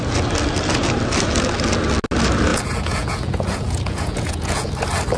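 Steady outdoor background noise with a low rumble, overlaid by scattered rustling and clicks from handling a plastic bag and cups. The sound drops out briefly about two seconds in.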